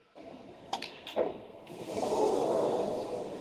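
Snooker cue striking the cue ball about half a second in, followed by sharp clicks of balls colliding. Then the crowd noise swells loudly and dies away slowly.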